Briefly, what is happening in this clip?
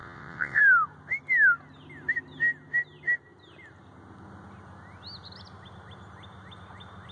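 A person whistling a bird call by mouth: quick runs of downward-sliding whistled notes.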